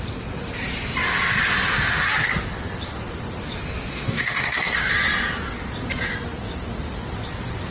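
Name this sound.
bird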